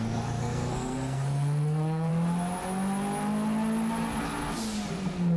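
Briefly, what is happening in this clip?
Turbocharged Honda Civic VTi engine making a full-throttle pull.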